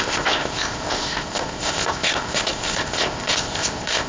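A deck of oracle cards being shuffled by hand, overhand: a run of short card slaps at an uneven pace, several a second.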